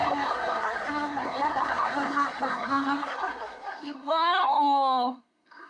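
A woman singing a long, wavering note about four seconds in. Before it comes a busy jumble of voices and laughter.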